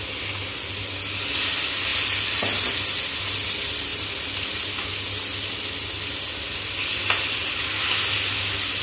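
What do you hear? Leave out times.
Marinated chicken pieces frying in hot oil in a nonstick pan: a steady sizzle.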